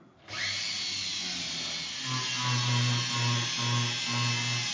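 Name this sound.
rotary tool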